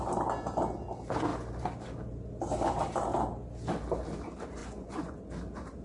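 Peeled garlic cloves being placed and spread by gloved hands on a paper towel in a clear plastic container: soft, irregular clicks and rustling.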